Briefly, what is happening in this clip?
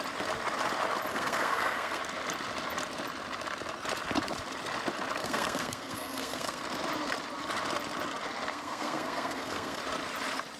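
A Lectric XP 3.0 e-bike with fat 20 x 3 inch tyres riding over a rocky trail: the tyres crunch over gravel while the frame, fenders and loose accessories keep up a constant clatter of clicks and knocks.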